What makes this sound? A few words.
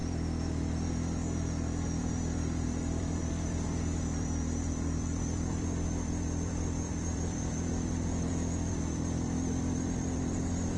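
ATV engine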